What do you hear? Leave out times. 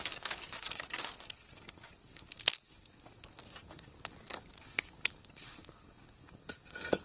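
Wood fire crackling.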